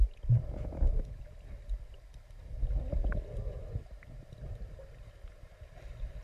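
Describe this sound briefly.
Sea water splashing and sloshing around a camera at the surface, with a heavy low rumble.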